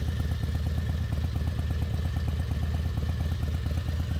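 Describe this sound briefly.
Harley-Davidson Night Train's air-cooled V-twin engine idling steadily, with an even, rapid low pulse.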